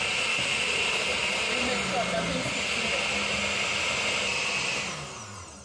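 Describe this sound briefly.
Oster countertop blender running steadily, blending chopped mangoes and water into juice while more fruit pieces are dropped in through the lid.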